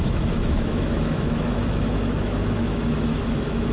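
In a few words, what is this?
car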